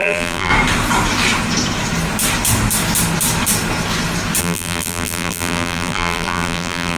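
Wooden pepper mill being twisted, grinding peppercorns in two quick runs of sharp clicks, about four or five a second, around the middle. A faint steady sizzle of meat frying gently in a pan runs underneath.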